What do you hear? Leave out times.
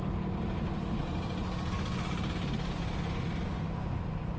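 Steady road noise from a vehicle driving along a busy highway: a continuous engine and tyre rumble.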